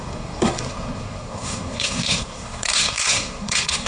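Handling noise as seized shotguns and boxes are taken from a car boot and laid out: a sharp knock a little after the start, then a run of short clicks and rustles.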